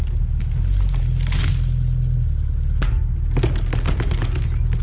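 Tracked excavator's diesel engine running steadily under load, with scattered sharp cracks and snaps of wood as the machine pushes over a tree, and a brief rushing hiss just before one and a half seconds in.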